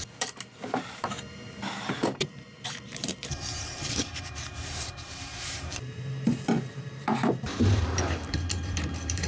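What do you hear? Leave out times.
Small metal clicks and clinks as aluminium jig parts and screws are handled and tightened, over a low steady hum.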